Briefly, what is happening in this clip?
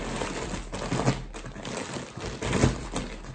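Plastic mailing bag crinkling and rustling in irregular bursts as it is pulled open by hand and the plastic-wrapped hoodie inside is drawn out.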